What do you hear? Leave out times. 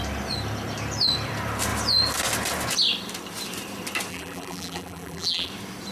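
African grey parrot bathing in a shallow water dish, flapping its wet wings and splashing.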